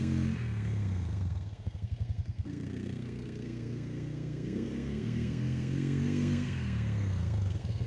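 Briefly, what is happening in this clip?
1998 Honda Fourtrax 300 4x4 ATV's single-cylinder four-stroke engine, revving up and dropping back several times as the quad is ridden short distances and brought to a stop.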